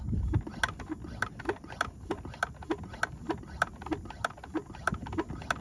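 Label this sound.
pump sprayer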